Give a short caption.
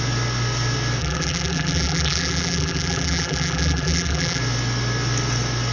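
Steady machine hum of room equipment.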